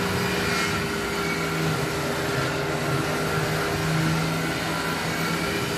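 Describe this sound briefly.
A steady machine-like drone with a constant hum. Under it, a hand saw rasps back and forth through a softwood block.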